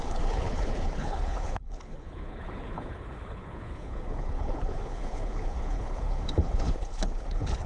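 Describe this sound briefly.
River water splashing and rushing against a kayak's bow as it runs a riffle of small standing waves.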